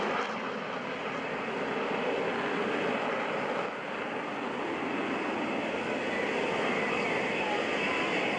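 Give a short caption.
Blue Angels F/A-18 Hornet jet fighter flying past, a loud, steady rushing jet noise from its twin turbofan engines.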